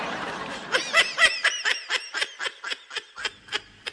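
A person laughing: a breathy, hissing snicker, then a run of quick high-pitched "ha" pulses, about four a second, that fade toward the end.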